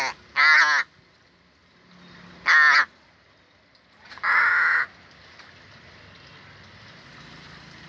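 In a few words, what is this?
crow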